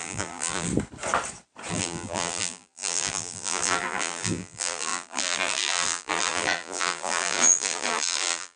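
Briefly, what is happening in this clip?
Rustling and scraping of a handheld phone being carried with its lens covered.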